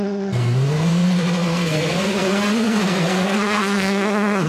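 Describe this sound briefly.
Rally cars driven hard on a gravel stage, engines revving up and dropping back through quick gear changes while the tyres slide and throw gravel.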